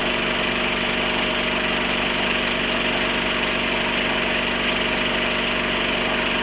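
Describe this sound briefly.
Steady mechanical drone: a constant hum with a hiss above it, unchanging.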